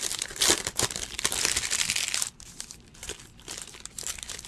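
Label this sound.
card pack wrapper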